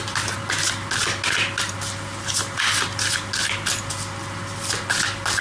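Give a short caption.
A deck of divination cards being shuffled by hand.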